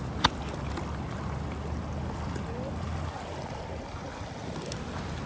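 Steady seaside ambience of wind and water noise, with a low rumble under it. One sharp click just under half a second in.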